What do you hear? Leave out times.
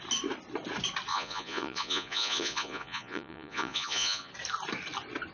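Close-up crunching and chewing of ice.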